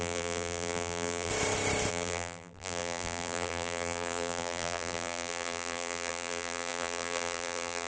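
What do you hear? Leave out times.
Corded electric drill with an 8 mm masonry bit boring into a tiled floor. It starts in a few short bursts.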